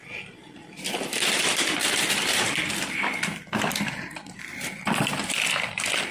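Rustling and crinkling of toy packaging being handled, starting about half a second in, followed by scattered light clicks and knocks of small plastic toy pieces.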